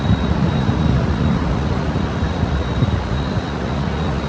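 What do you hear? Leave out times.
Steady rainstorm noise over the city.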